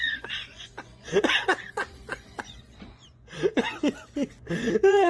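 A person laughing in short bursts, over scattered sharp clicks and knocks.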